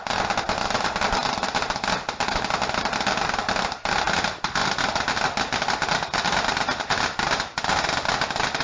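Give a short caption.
A long string of firecrackers going off in a dense, continuous rapid-fire crackle of bangs.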